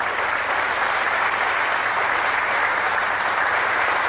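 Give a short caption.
An audience of students and spectators applauding.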